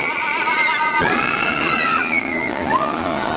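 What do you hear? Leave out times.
Several roller-coaster riders screaming and whooping, with long wavering shrieks that overlap, over a steady rushing noise from the ride.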